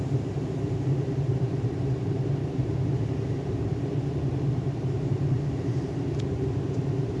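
Steady low hum and rumble of machinery in an indoor pool hall, with a couple of faint ticks near the end.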